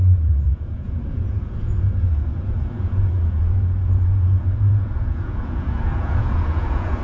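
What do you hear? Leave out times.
Road traffic on a city street: cars running past.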